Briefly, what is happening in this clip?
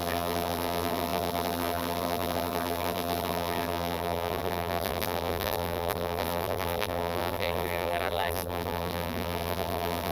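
Cockpit noise of a Boeing 727-200 landing: the steady sound of its Pratt & Whitney JT8D engines and rushing air on short final, touchdown and rollout along the runway.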